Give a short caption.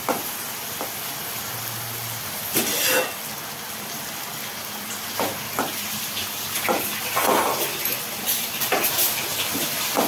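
Metal spatula scraping and knocking against a metal kadhai as diced bottle gourd peel is stir-fried, over a steady sizzle of the frying.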